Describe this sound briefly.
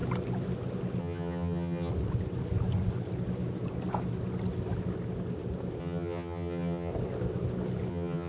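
Boat engine running steadily at an even pitch.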